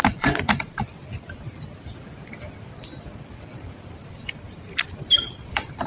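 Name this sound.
air rifle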